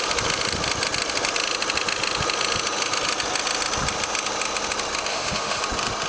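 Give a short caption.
Vauxhall Astra mk4 1.6 16v Ecotec engine idling with a rapid tapping through it, plus a vibration heard at the belt-driven pulleys.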